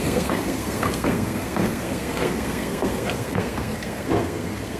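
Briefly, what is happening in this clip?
Narrow-gauge steam locomotive Hawk running slowly past and away over the track, with a string of irregular clicks and knocks from its wheels and running gear over a steady low background. The sound slowly fades as it moves off.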